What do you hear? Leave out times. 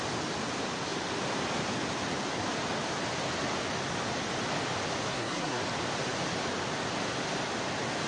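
Swollen, muddy river in flood: a steady, loud rush of fast, churning water.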